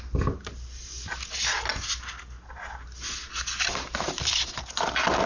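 Small plastic miniature pieces and cardboard boxes being handled on a wooden tabletop: light scattered clicks and taps, with a louder knock about five seconds in.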